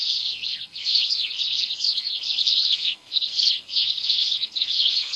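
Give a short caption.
A flock of sparrows chirping continuously in a dense, overlapping chorus of short, quick notes.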